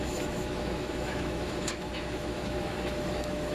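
Steady mechanical hum with two steady tones running through it, and a few faint clicks.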